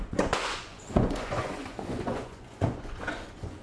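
Thick plastic wrapping crinkling and rustling as a plastic-wrapped rifle is lifted out of a cardboard box, with several sharp knocks and thuds against the cardboard and table, near the start, about a second in and just before three seconds.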